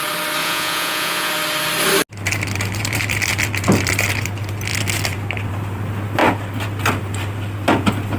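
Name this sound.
steel bowl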